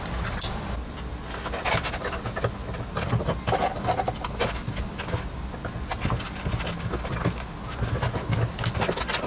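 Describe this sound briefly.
Irregular small clicks, taps and rubbing from hands fitting a brass coupler onto a small brushed DC motor and seating the motor and its propeller shaft in a foam boat hull, over a low steady hum.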